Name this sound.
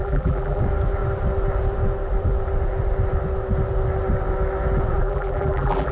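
motorcycle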